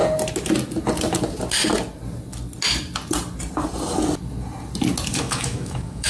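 Metal spoon clinking and scraping against a glass bowl and an aluminium ring pan while scooping wet diced mango into the pan. It makes a series of irregular sharp knocks, the loudest about one and a half seconds in.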